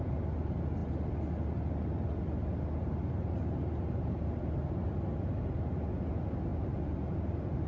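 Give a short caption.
Steady cabin noise of a Boeing 737-900ER in flight: an even, low rumble of its CFM56-7B turbofan engines and airflow, heard from inside the passenger cabin.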